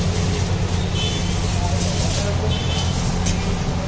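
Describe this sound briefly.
Street-stall cooking on a large flat iron griddle: light metal clinks of a spatula on the pan.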